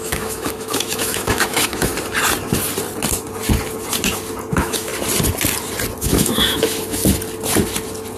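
Hands opening a cardboard retail camera box: irregular taps, knocks and scrapes of cardboard and plastic packaging as the inner sleeve and tray are slid out.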